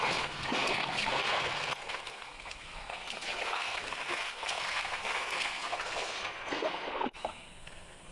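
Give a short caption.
Splashing and sloshing in shallow muddy floodwater as a person's feet move and stamp through it, in many irregular splashes.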